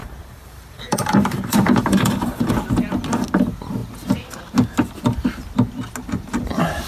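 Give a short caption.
Irregular small clicks, taps and rattles from hands working at a metal wiper-motor mounting bracket and its bolts, fitting the bolts.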